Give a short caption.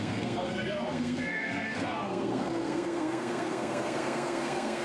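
A field of Sport Modified dirt-track race cars running together, their V8 engines a loud, steady, continuous din as the pack circles the oval.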